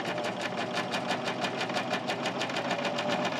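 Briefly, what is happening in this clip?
Bernina serger (overlocker) running at a steady speed as it stitches and trims the short-end seam of a knit T-shirt neckband.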